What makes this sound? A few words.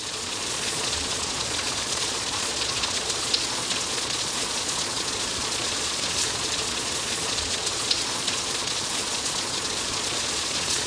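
hiss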